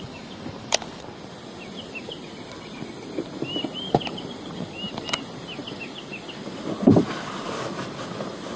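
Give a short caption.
Outdoor bush ambience: a steady high-pitched insect buzz, with two stretches of faint, quick, twittering chirps and a few sharp clicks.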